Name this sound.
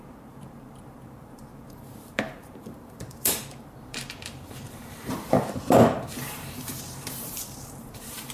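wire cutter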